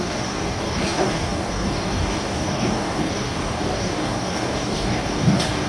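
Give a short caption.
Room tone of a large lecture hall: a steady hiss with a few faint short knocks.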